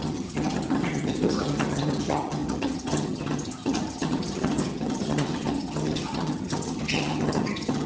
Differdange, Luxembourg - Water on metal
In an underground mine, in the middle of a tunnel, water is falling on a rotten sheet metal.
Hussigny-Godbrange, France, 28 March 2016, 09:40